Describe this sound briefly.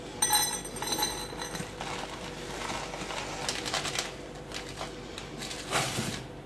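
Small metal measuring cup scooping dry four-grain cereal flakes from a plastic tub: scattered rustling, scraping and clinking.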